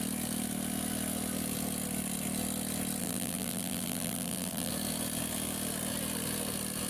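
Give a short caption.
Motorcycle engine of a homemade walk-behind mini tractor running steadily while it pulls its plough through dry soil.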